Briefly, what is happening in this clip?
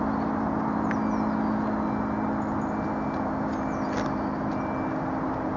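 Tower-mounted warning siren sounding one steady, unchanging low note during a siren test.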